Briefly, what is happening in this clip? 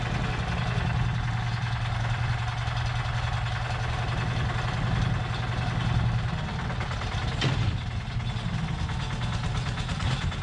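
The Lister SR1 single-cylinder diesel engine of a 1979 Smalley 5 mini digger running steadily while the digger works its arm and bucket, with a few sharp knocks scattered through.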